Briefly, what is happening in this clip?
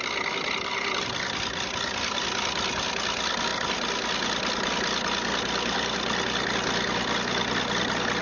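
Crawler bulldozer's engine running continuously as the machine pushes snow.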